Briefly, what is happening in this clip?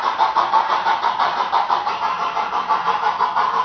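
Sound decoder of a ROCO HO-scale USATC S160 model steam locomotive playing a steady, rapid steam chuff through its on-board speaker as the model runs along the track.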